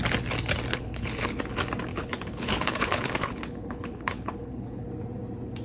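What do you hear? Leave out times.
Raw chicken pieces sizzling loudly in a hot frying pan, with a spatula scraping and stirring them.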